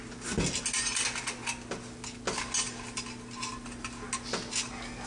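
Sheet-metal clicks, clinks and rattles as wire connections are pushed into a recessed light fixture's metal junction box and the box is handled, with a louder knock a little under half a second in. A steady low hum sits underneath.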